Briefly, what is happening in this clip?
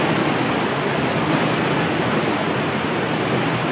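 River water flowing, a steady, even noise with no breaks or rhythm.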